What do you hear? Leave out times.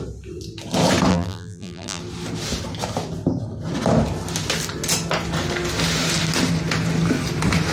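A cardboard carton being unpacked.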